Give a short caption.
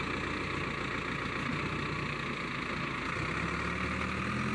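Ford 6550 backhoe loader's diesel engine running steadily under work.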